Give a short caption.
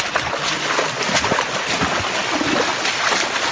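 Wind buffeting the microphone over irregular running footfalls on a wet, rocky trail, with the handheld camera jolting.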